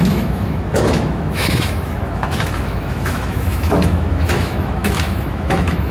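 Footsteps climbing stairs, a series of short irregular thumps, the firmest about a second in, over a steady low hum.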